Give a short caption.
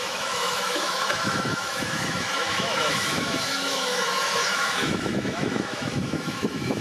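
Fire extinguishers hissing as they are sprayed on a race car fire.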